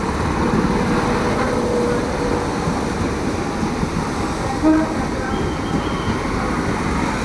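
Electric multiple-unit commuter train running past close alongside the platform: a steady, loud rumble of wheels and running gear, with a brief tone about four and a half seconds in.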